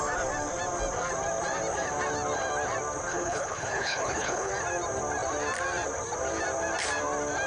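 A flock of Canada geese honking, many overlapping calls.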